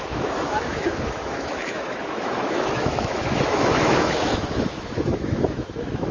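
Sea surf washing in and out around the legs in shallow water, with wind buffeting the phone's microphone. The wash swells louder about halfway through, as a wave comes in, then eases.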